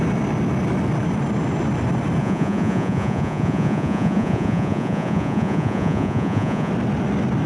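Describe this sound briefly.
Steady drone of an aircraft's engines heard from inside the cabin, a constant low hum with noise.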